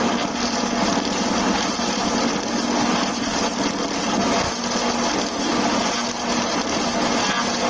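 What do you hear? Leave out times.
Log-turning lathe running steadily, its cutter carriage shaving a rotating log round: an even mix of motor hum and cutting noise.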